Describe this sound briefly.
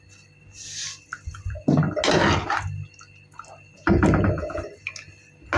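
A ladle stirring a thick curry in a pan: two spells of wet stirring and scraping.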